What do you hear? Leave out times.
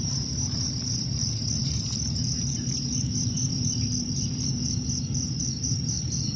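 Crickets in the breeding pens chirping steadily in a continuous high-pitched chorus.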